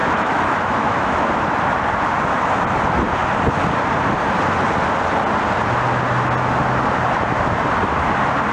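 Steady, even roar of distant engines, with no rise or fall.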